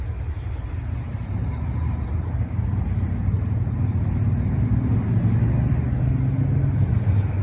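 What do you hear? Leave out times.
Crickets chirring in a steady high, even tone over a low diesel rumble that grows steadily louder: an approaching GE Dash 9-44CW locomotive, BNSF 5483, with its 16-cylinder diesel engine.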